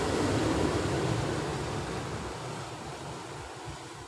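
Sea surf washing in over shore rocks: a surge of rushing water that is loudest about a second in and slowly dies away.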